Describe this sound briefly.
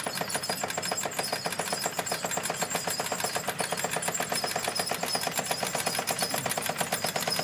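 Antique toy stationary steam engine running fast with a rapid, even clatter of strokes, driving belt-driven tin models.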